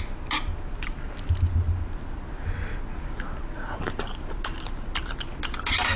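A person chewing a mouthful of fried chicken and rice cakes, with short wet mouth clicks and smacks scattered through it and a denser cluster of them near the end.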